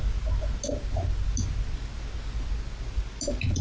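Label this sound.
computer mouse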